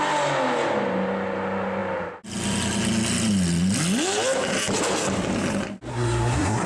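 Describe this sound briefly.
High-performance supercar engines revving and accelerating hard in a series of short clips, each cut off suddenly. The first is a Ferrari Enzo's V12 pulling away in traffic, its pitch climbing through the gears and dropping at each shift.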